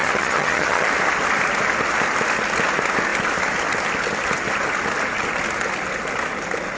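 Audience applauding after a recited verse: steady, dense clapping that thins out near the end.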